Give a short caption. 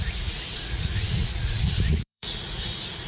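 Insects chirring steadily, with a high buzzing band and a faster, very high pulsing trill, over an uneven low rumbling noise on the microphone.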